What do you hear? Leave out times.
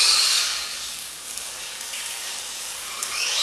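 Brushless electric motor and gears of a 2S-powered RC truck whining at full throttle in four bursts.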